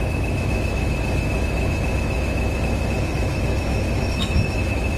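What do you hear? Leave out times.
English Electric Class 20 diesel locomotive hauling a train, heard from an open carriage window just behind it: the engine runs steadily under power with a low rumble and a steady high whine, over the noise of the wheels on the rails.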